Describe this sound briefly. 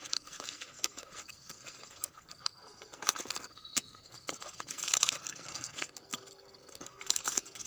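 Sheets of cellophane bouquet wrapping paper crinkling and rustling as they are folded and wrapped around a bouquet, in irregular bursts with louder crackles now and then.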